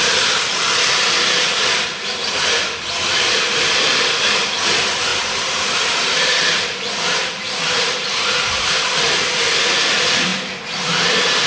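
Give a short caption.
MST radio-controlled drift car running on a tiled floor: its hard drift tyres hiss and scrub across the tiles as it slides.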